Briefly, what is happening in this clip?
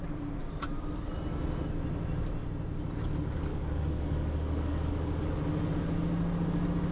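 Tanker semi-truck's diesel engine running with road noise inside the cab while driving, the engine note rising and falling several times as the truck speeds up and slows. A few sharp knocks and rattles sound through the cab.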